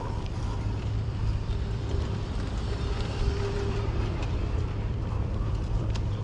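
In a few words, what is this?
footsteps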